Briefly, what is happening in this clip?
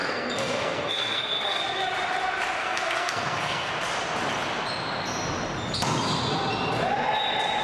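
Indoor volleyball rally on a sports-hall court: sharp hits of the ball, short squeaks of shoes on the floor, and players' voices and shouts in a reverberant hall.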